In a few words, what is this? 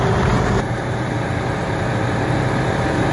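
SUV engine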